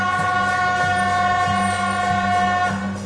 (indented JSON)
{
  "title": "Ln., Tonghua St., Da’an Dist., Taipei City - Temple festivals",
  "date": "2012-02-13 20:28:00",
  "description": "in a small alley, temple festivals, The sound of firecrackers and fireworks\nZoom H4n + Rode NT4",
  "latitude": "25.03",
  "longitude": "121.56",
  "altitude": "16",
  "timezone": "Asia/Taipei"
}